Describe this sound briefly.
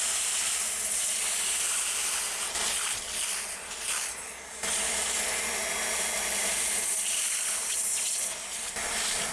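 Bissell Little Green portable upholstery cleaner's suction motor running as its hand nozzle is drawn across a cloth truck seat, slurping dirty water out of the fabric. Steady hiss whose level dips briefly several times as the nozzle moves.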